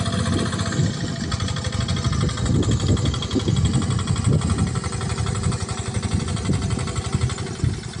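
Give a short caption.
Yanmar TF65R single-cylinder diesel engine of a two-wheel hand tractor running steadily under load as the tractor tills a muddy rice paddy.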